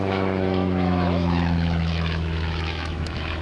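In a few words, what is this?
propeller airplane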